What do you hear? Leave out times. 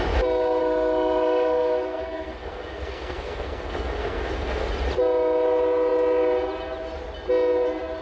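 Loaded stone hopper cars rolling past with a steady rumble and clickety-clack over the rail joints.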